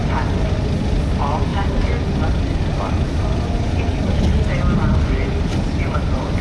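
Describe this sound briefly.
Steady low rumble at the ferry dock.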